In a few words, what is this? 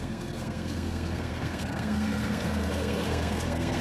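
vehicle engine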